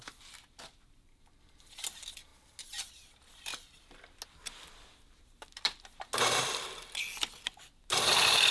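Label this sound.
lathe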